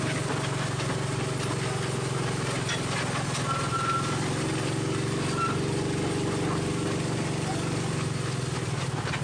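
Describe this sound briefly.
Wulai tourist trolley running along its narrow-gauge track, heard from inside a car: a steady low drone from the trolley and its wheels, with a few short high wheel squeals on the tight curves.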